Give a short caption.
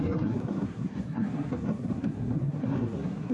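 Dog sled pulled by a team of Siberian huskies, running over a packed snow trail: a steady rough rumble and scrape of the sled on the snow.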